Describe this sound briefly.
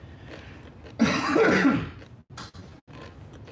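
Crunchy chewing close to a phone's microphone: scattered small crunches and clicks.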